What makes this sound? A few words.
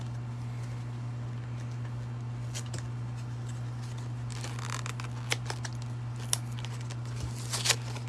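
plastic wrapper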